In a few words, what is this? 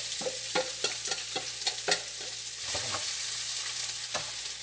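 frying rice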